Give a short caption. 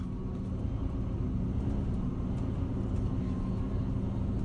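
MAN Lion's City Hybrid city bus running.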